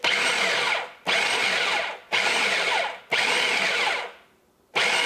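Electric food processor pulsed about five times, each burst of the motor and blade whirring about a second with short breaks between. It is cutting cold butter and water into flour for an all-butter pie crust dough.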